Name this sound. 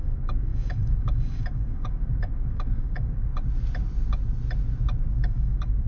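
turn signal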